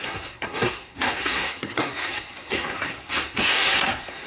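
Cardboard shipping box being cut open with a knife and its flaps pulled back: scraping and rustling with several sharp taps, and a longer tearing sound about three and a half seconds in.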